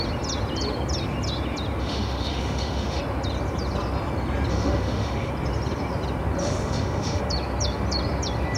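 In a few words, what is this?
bird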